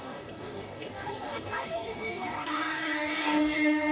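A plastic toy horn is blown, sounding one steady held note from about two and a half seconds in, over crowd chatter.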